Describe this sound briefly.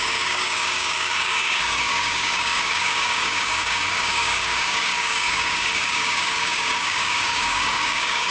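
Sawmill saw cutting a log of red durian wood: a loud, steady, high-pitched rasping that shifts abruptly a few times as the cut goes on.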